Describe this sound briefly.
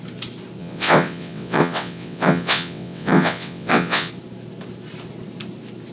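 Table tennis ball clicking back and forth in a rally, struck with Rubik's cubes instead of paddles and bouncing on the table.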